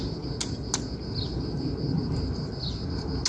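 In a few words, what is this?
crab shell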